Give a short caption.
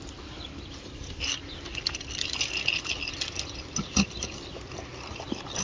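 Sheep crowding in to a bowl of feed pellets: scattered light clicks and rustles, with a couple of brief soft thumps, from hooves shuffling on dry, straw-littered ground and muzzles at the bowl.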